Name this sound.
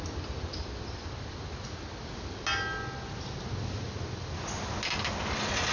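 chain hoist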